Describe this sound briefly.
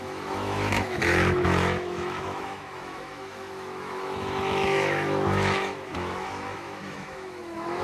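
Ford Mustang doing a burnout in circles: the engine revs high and drops back again and again over the spinning, smoking rear tires.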